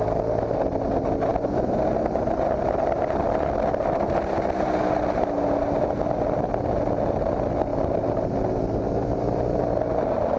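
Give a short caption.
KTM naked motorcycle's engine under load on a track lap, revs climbing and dropping several times through gear changes and corners, with wind rushing over the microphone.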